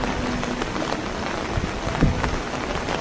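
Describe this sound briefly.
Steady rain falling on wet pavement and grass, an even hiss dotted with the small ticks of single drops.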